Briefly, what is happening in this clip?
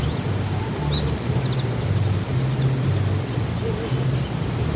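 Open-air rural ambience: an uneven low rumble of wind on the microphone, with faint, scattered bird chirps.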